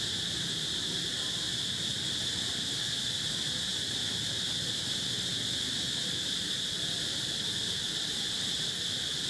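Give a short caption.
Steady high-pitched drone of an insect chorus, unchanging throughout.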